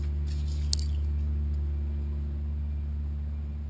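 A steady low hum, with one short sharp click about a second in.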